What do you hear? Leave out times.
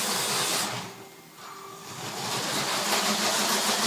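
Lego City 60051 high-speed passenger train running on plastic Lego track: a small electric motor whirring and wheels running over the track.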